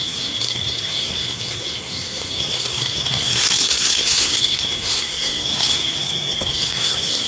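Night insects singing: a steady high-pitched trill with a faster pulsing note above it. Over it, the rustle and crunch of dry grass and leaves underfoot, busiest about three and a half seconds in.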